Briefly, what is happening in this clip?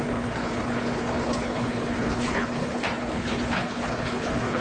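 Steady machine hum with a constant low tone, like a room fan or heater, with a few soft clicks and rustles as puppies are handled on a blanket.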